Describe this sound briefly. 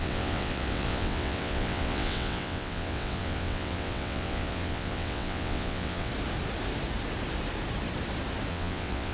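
Steady rush of river water pouring over a low weir, an even, unbroken noise.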